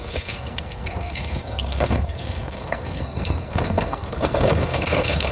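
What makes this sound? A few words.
keys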